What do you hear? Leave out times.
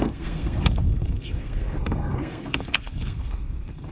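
Wind rumbling on the microphone, with a few sharp clicks and knocks from handling a baitcasting rod and reel in a kayak.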